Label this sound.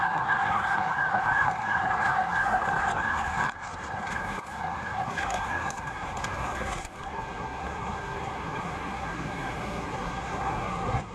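siren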